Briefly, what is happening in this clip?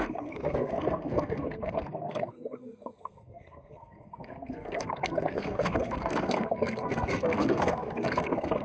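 Scuba diver breathing through a regulator underwater: slow breaths in long alternating stretches.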